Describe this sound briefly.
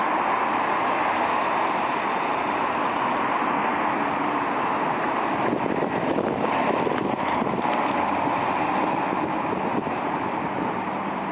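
Vans and light trucks of a vehicle convoy driving past: a steady rush of engine and tyre noise.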